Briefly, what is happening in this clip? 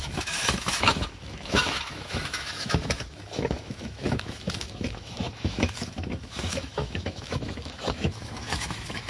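Irregular knocks and scrapes of roofers' hand tools working on a roof during a shingle tear-off, over a low steady rumble.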